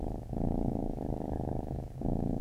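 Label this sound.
cat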